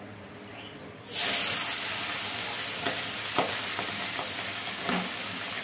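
Small turmeric-marinated pabda fish hitting hot oil in a cast-iron kadai: a loud, steady sizzle starts suddenly about a second in and keeps going, with a few sharp spits and crackles of oil.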